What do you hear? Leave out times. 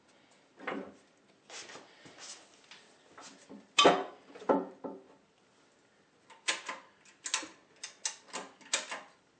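Heavy metal lathe parts knocking and clunking at irregular intervals as the South Bend drive unit and its pulley are worked by hand into the bell housing, some knocks ringing briefly.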